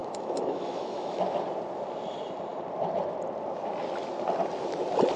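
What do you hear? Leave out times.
Water lapping and sloshing against the hull of a Hobie Lynx kayak.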